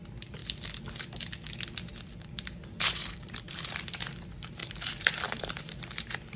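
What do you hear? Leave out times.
Gold foil wrapper of a 1996 Action Packed football card pack crinkling and tearing as it is opened by hand.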